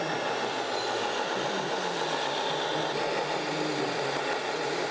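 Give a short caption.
Radio-controlled model trucks and machines running, a steady mechanical hum with motor and gear whine, including a rising whine and later a falling one.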